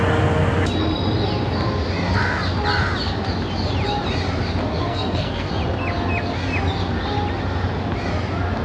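Crows cawing over steady outdoor background noise, with short high bird calls through the middle.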